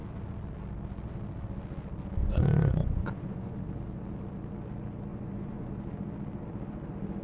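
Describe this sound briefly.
Low, steady rumbling drone of distorted analog-broadcast sound.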